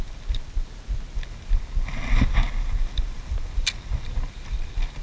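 Low, irregular rumbling and bumping with scattered small clicks as a spinning reel is cranked and the rod handled on a float tube; a single sharp click about four seconds in.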